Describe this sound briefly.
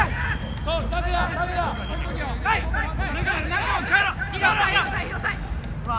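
Players' voices shouting calls to each other during a football match, in a few louder bursts between quieter talk.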